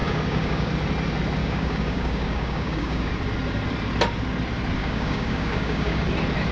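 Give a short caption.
Tow truck engine running steadily as the truck slowly pulls away towing a car on its wheel-lift.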